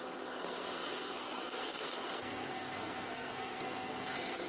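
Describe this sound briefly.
Chopped vegetables sizzling as they stir-fry on high heat in a nonstick pan, stirred with a silicone spatula against the pan.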